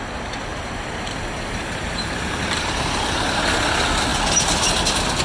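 Ram 2500 Heavy Duty pickup truck towing a dump trailer driving past close by, its engine and tyre noise swelling over the last few seconds, with light clanking from the trailer near the end.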